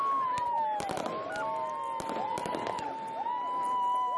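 Aerial fireworks going off: sharp bangs and crackles at irregular intervals, over a steady high whistling tone with shorter whistles that arch and bend down.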